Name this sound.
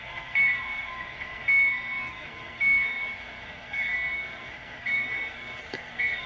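model train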